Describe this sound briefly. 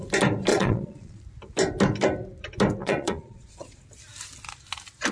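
Socket ratchet wrench clicking in short, irregular runs as a nut is turned on the machine's wheel linkage.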